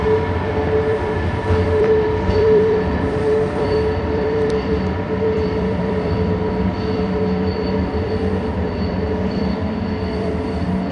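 SBB Class Re 460 electric locomotive propelling a double-deck passenger train out of the station, its steady whine of several tones over a rail rumble slowly fading as it draws away.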